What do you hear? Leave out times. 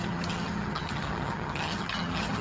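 Steady low motor rumble, like a passing vehicle or nearby traffic.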